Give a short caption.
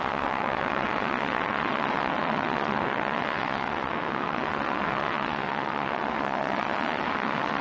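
Steady road traffic.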